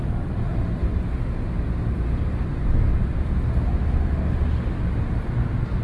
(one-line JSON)
{"title": "Qingtian St., Da’an Dist. - Alley", "date": "2012-09-03 14:27:00", "description": "At the entrance to university classrooms, Traffic Sound, Alley\nBinaural recordings, Sony PCM D50", "latitude": "25.03", "longitude": "121.53", "altitude": "16", "timezone": "Asia/Taipei"}